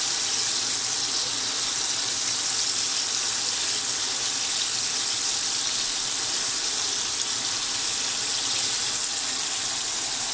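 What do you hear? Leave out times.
Flour-coated chicken pieces deep-frying in hot oil in a pan, giving a steady sizzling hiss.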